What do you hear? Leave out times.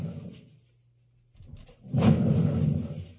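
Electrolux front-loading washing machine drum turning, belt-driven by the motor and heard through the open back.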